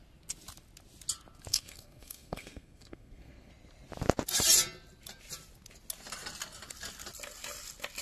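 Shell of hard-boiled eggs being cracked and peeled off by hand: scattered small crackles and clicks, with a louder burst of crunching about three and a half seconds in.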